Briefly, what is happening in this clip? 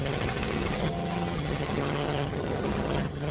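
Small two-stroke engines of Go-ped gas scooters running and being blipped, their pitch rising and falling several times.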